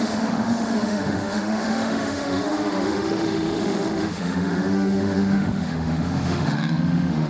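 Several motocross bikes racing together, their engines revving hard, with the pitch climbing and dropping back again and again.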